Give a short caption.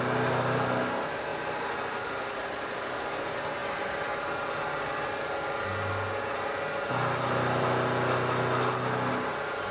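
Bridgeport milling machine end-milling the flats of a hard metal block: a steady mix of spindle whine and cutting noise.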